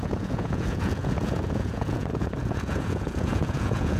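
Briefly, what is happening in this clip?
Jet airliner passing overhead: a loud, steady jet roar that slowly fades.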